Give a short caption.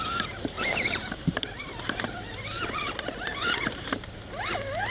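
RC rock crawler truck's electric motor whining up and down in pitch as the throttle is worked, with clicks and knocks from the truck's tyres and chassis against logs and branches.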